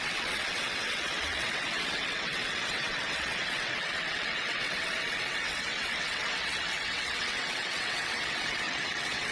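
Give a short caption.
Band sawmill running, its blade cutting lengthwise through a waru gombong log: a steady, even rushing hiss.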